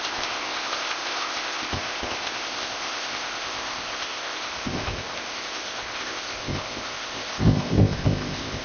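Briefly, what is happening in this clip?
Steady rain falling.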